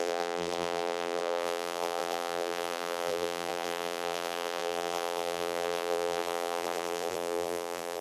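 Ride-on miniature railway train running on its track, heard from the passenger car: a steady rumble of the wheels on the rails with light clicking at the rail joints, growing quieter over the last couple of seconds.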